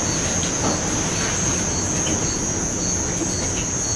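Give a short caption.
Crickets.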